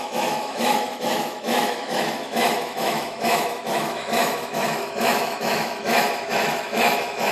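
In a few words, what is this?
model train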